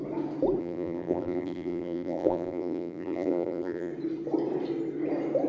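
Glass fermentation airlock on an oak wine barrel bubbling: a string of short, rising blups, roughly one a second, as gas pushes through the liquid in its U-bend. This is the sign that the wine in the barrel is still fermenting. A low, steady hum runs underneath.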